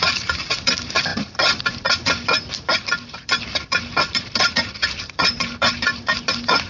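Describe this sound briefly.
Dried red chillies crackling and spitting as they fry in a little hot oil in a non-stick pan.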